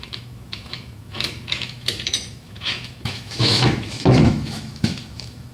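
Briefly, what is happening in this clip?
Small metal clicks and taps of hand tools working on the housing of a Milwaukee 4094 drill drive motor as it is taken apart.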